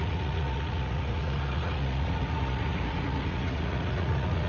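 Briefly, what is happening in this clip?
Kubota tractor's diesel engine running at a steady speed as the tractor drives along a road, one even low engine note.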